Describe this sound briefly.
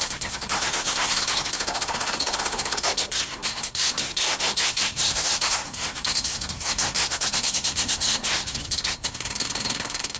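Trowel scraping and spreading wet concrete.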